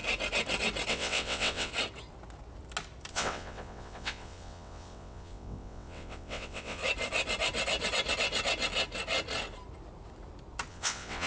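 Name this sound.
hand saw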